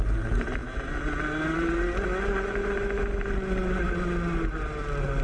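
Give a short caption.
Racing kart engine heard onboard, rising and falling in pitch as it revs up along the straights and drops back for corners.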